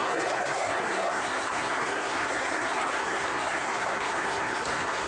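Audience applauding steadily, a hall full of people clapping.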